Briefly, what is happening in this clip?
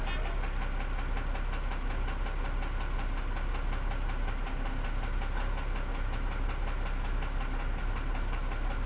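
Diesel engine of a truck-mounted crane running steadily at idle, a low, even rumble with a fast regular pulse, as it holds a road roller up on its slings.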